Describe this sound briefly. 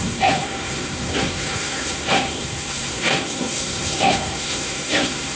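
Austerity 0-6-0 saddle-tank steam locomotive shunting at walking pace.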